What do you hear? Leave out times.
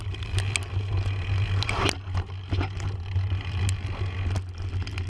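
Mountain bikes riding down a dirt trail close to the microphone.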